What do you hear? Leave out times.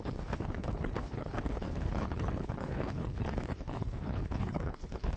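Heavy wind buffeting the microphone of a camera on a motorboat under way, with the rush of the boat and its churning wake underneath. Wind gusts rise and fall throughout.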